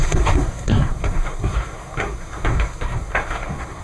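Footsteps crunching in fresh deep snow, a few steps a second and strongest in the first second, over a low rumble.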